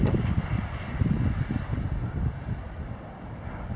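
Wind buffeting the microphone in uneven gusts over a steady hiss of light surf, easing off near the end.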